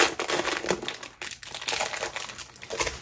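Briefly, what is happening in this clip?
Plastic wrapping crinkling and crackling unevenly as it is handled and pulled off.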